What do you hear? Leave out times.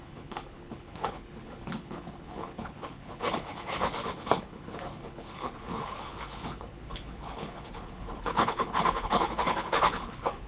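A cardboard shipping box being cut open with a folding knife and handled with gloved hands: bursts of scraping and rustling as the packing tape is slit and the box is turned.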